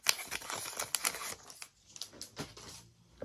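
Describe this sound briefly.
Foil wrapper of a Panini Adrenalyn XL trading-card booster pack being torn open by hand, crackling and crinkling.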